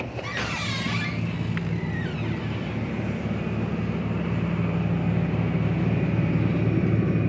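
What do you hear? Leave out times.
A motor or engine running with a steady low hum and an even pulse, growing slowly louder.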